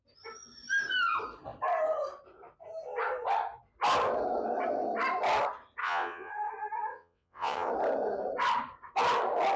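Pit bull dog barking and whining in loud, repeated bursts, with rising-and-falling whines near the start and a long unbroken stretch of barking about three and a half seconds in.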